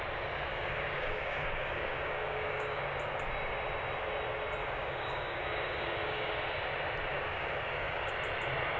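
Boeing 787 Dreamliner's jet engines running steadily at taxi power with a thin whine as the airliner turns onto the runway.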